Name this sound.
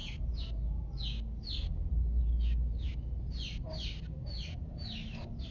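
bird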